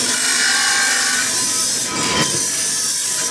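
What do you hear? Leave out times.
Cast brass pieces being cleaned against a spinning motor-driven wheel.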